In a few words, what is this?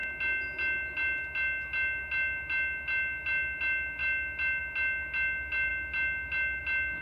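crossing bell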